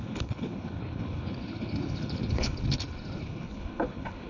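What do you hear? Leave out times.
A scattering of sharp clicks and taps, about half a dozen, with faint bird chirps.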